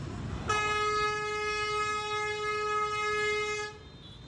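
A container truck's horn sounding one steady, unbroken note for about three seconds, starting under a second in and cutting off near the end, over the low rumble of street traffic.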